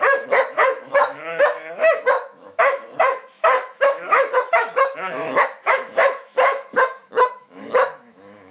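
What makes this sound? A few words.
dog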